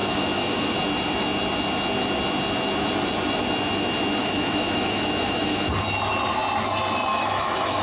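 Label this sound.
washing machine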